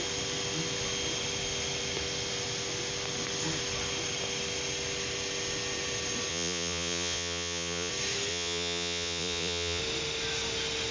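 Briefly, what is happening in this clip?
Spindle of a 2008 Hurco VMX-42 vertical machining center, an 18 hp direct-drive dual-wound motor, running free at 4,000 RPM with a steady whine.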